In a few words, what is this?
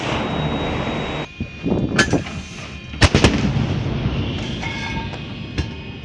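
naval gun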